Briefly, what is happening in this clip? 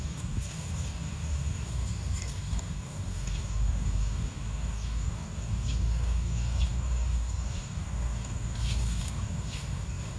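Hands kneading and squeezing a crumbly rice-flour and grated-coconut dough in a clay pot, with soft scattered clicks and rustles over a steady low rumble.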